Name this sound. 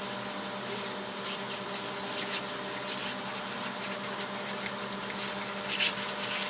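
hum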